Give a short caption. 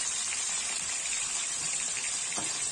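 Fish pieces sizzling steadily in hot oil in a metal kadai as they fry.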